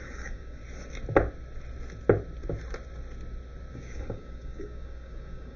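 Silicone spatula stirring granulated sugar into a thick whipped scrub mixture in a ceramic bowl. It makes soft, irregular scrapes and taps against the bowl, about one a second.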